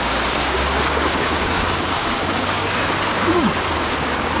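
Fast river current rushing below a dam, a steady even rush of water. A faint high chirp repeats about five times a second over it.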